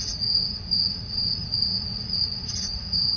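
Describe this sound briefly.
Three night-insect recordings in a row. First comes a dense, steady insect trill.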